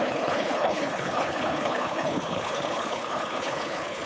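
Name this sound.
truck engine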